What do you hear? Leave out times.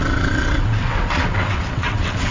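Street noise.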